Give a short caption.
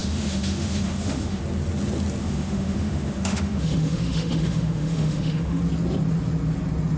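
Fried rice sizzling in a wok over a loud, steady gas wok burner, with the metal ladle scraping and a few sharp clanks of the ladle against the wok as the rice is stir-fried and tossed.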